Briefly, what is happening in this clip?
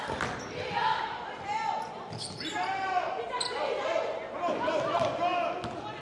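A basketball bouncing on a hardwood gym floor.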